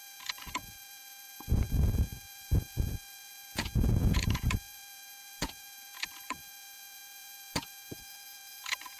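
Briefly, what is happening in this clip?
Gusts of wind buffeting the microphone several times, over a steady faint high whine and scattered sharp clicks from a faulty microphone.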